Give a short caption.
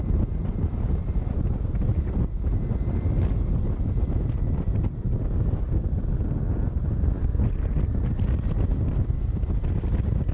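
Steady heavy wind buffeting on the microphone of a camera riding on a moving Kawasaki Ninja 250. The bike's sound is buried beneath the rush.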